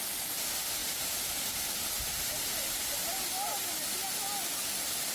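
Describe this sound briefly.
A waterfall pouring onto rocks and a shallow pool: a steady, even rush of falling water. A few brief high voices break in over it now and then.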